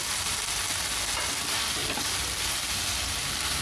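Cauliflower and green peas frying in oil in a pan with a steady sizzle, while a wooden spatula stirs through them with a few light knocks. A single sharp tap at the start is the plate knocked against the pan to shake off the last of the spice powder.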